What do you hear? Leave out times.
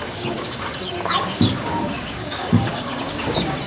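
Ducklings peeping: short high cheeps, several dropping in pitch.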